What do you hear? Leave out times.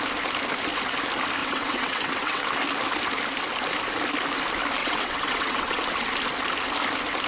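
Water rushing steadily over a weir's sloping concrete spillway.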